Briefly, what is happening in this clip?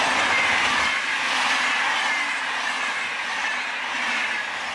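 VR Sr 2 electric locomotive and a long rake of fifteen double-deck passenger coaches passing at speed: a loud rush of wheels on rail, with a high whine sliding downward in pitch.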